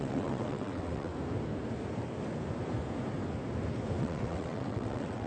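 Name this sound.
surf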